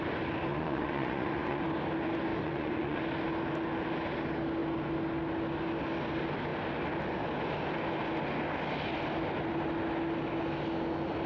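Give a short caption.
Jet noise from a landing Boeing 737-800's twin CFM56-7B turbofan engines.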